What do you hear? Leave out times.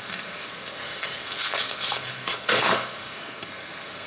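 Paper rustling as a printed booklet's pages are handled.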